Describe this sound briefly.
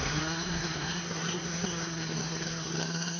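Multirotor drone's electric motors and propellers, heard from its on-board camera.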